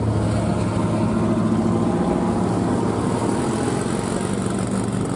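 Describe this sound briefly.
Engines of off-road race vehicles running at low speed as they roll slowly past one after another: a trophy truck.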